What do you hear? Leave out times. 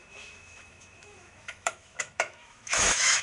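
Cordless Vanderbilt impact wrench hammering in short bursts on a nut.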